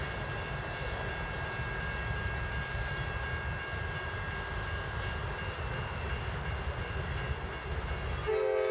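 Diesel freight locomotive's air horn sounding one long chorded blast of about two and a half seconds, starting sharply a little past two-thirds of the way in. Under it runs a steady low rumble as the train approaches.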